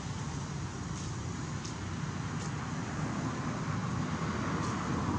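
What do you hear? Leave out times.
Road traffic.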